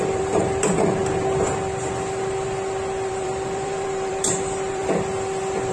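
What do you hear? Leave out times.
Gulgule deep-frying in oil in a metal kadhai.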